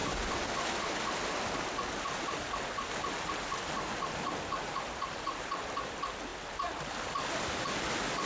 石門洞, New Taipei City - The sound of the waves